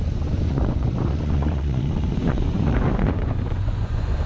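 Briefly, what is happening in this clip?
BMW R1200GS boxer-twin engine running steadily on the move, heavily buffeted by wind on the camera's microphone.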